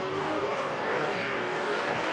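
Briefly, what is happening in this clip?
Several Pro Truck race trucks running at speed around a paved oval, their engines rising and falling in pitch over and over as they accelerate, lift and pass.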